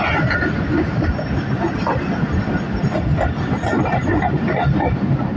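Passenger trains running on parallel tracks: a steady rumble of wheels on rail with scattered clickety-clack, heard from an open carriage window of one of them.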